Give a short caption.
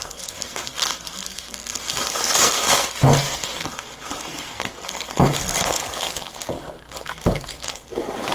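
A plastic mailer bag and bubble wrap being pulled off a shipping tube: irregular crinkling and rustling of plastic, with a few sharp knocks as the package is handled on a wooden table.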